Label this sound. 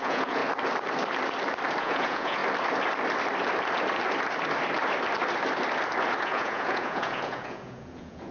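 applause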